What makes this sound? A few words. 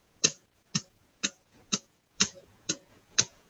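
hand tapping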